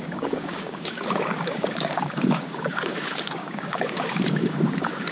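Kayak paddle strokes on calm water: the blades dip in and water splashes and drips off them in an irregular patter of small drops.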